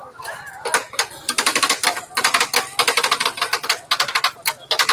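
Rapid clacking: many sharp clicks a second in uneven bursts.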